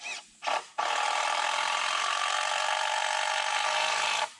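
Cordless drill driving a screw through a 2x6 into a wooden post: a few short spurts, then a steady run of about three and a half seconds that stops abruptly.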